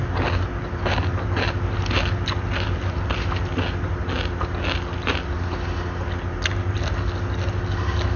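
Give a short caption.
Close-miked eating of a Thai noodle salad with crisp raw vegetables.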